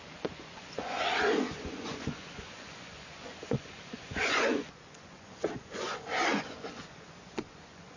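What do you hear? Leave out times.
Large kitchen knife cutting through dough on a floured wooden board: several short scraping strokes, with scattered sharp knocks of the blade on the wood.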